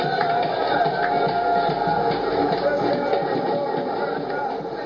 Corcovado - On the train to Corcovado